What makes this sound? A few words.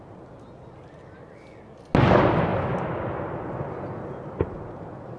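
fireworks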